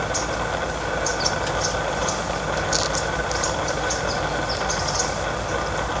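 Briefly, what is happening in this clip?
Outdoor ambience: a steady low hum, with many short, high chirps scattered irregularly throughout.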